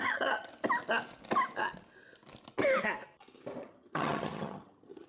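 Potato chip bag crinkling as a hand reaches in for a chip, mixed with short voice sounds. A single cough-like burst about three and a half seconds in, then it goes quiet.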